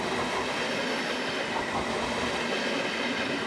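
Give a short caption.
Stadler KISS double-deck electric multiple unit running past close by. Its wheels and drive give a rumble with steady high-pitched whining and squealing tones.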